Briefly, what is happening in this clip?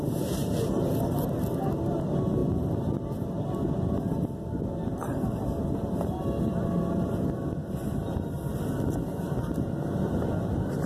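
Electric inflation blower running steadily as it fills an inflatable movie screen, a continuous low rushing noise mixed with wind on the microphone.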